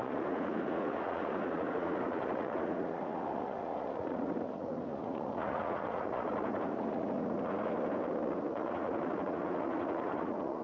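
Piston-engined fighter planes droning in flight: a steady, rough engine roar on an old film soundtrack.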